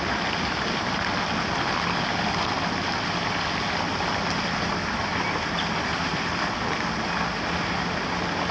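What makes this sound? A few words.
ambient noise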